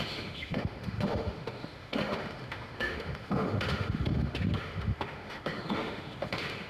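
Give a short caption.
Wood being chopped.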